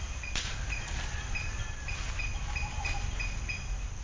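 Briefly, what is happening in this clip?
Outdoor forest ambience.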